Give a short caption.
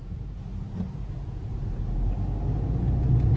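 Car cabin noise from inside a moving car.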